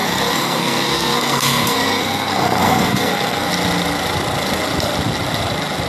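Homemade single-phase BLDC motor with a toroidal magnet rotor running steadily with a motor hum, with one sharp click about a second in.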